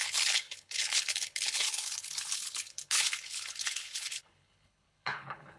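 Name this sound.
foil wrapper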